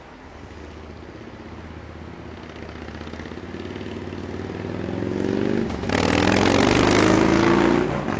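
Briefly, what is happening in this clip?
Street traffic at an intersection: a vehicle's engine grows louder and accelerates past.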